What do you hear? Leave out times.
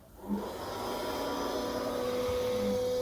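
Vevor 2 kW diesel heater being started from its controller: a few button clicks.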